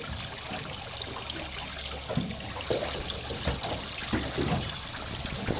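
Water jetting and splashing into a boat's live well as a trout is moved about in it by hand, with a few louder splashes.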